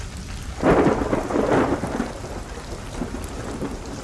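Rain falling steadily, with a roll of thunder that swells about a second in and fades away over the next second or so.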